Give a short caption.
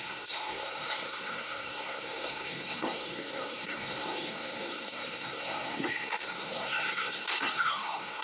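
Close-up eating sounds of raw shrimp and rice eaten by hand: chewing and wet mouth smacks, with irregular sharp clicks and small taps of fingers and food on the plates.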